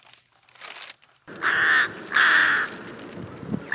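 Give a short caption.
Rooks cawing.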